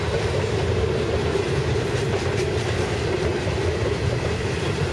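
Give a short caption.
Norfolk Southern diesel-electric freight locomotive approaching and passing close by. Its engine rumble builds.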